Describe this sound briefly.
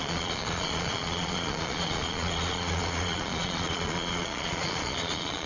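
Steady faint background noise: a low hum with a few even, high-pitched tones above it, like insects chirring, and no distinct events.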